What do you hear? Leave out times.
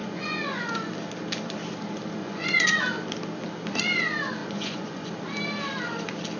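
Siamese kitten meowing from another room.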